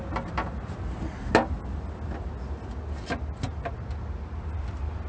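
A few short clinks and knocks of parts being handled by hand at the underside of the transmission, the loudest about one and a half seconds in, over a steady low rumble.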